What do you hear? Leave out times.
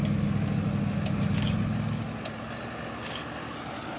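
Engine of a 4x4 off-road vehicle running under load.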